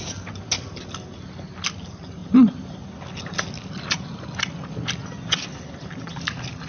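Close-up noodle-eating sounds as instant noodles are slurped up with chopsticks and chewed, with irregular wet mouth clicks and smacks. A short grunt from one of the eaters about two and a half seconds in is the loudest sound.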